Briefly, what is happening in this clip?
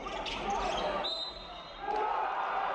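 Basketball game sound in a large hall: a ball dribbled on the hardwood court over a steady mix of voices from players and benches.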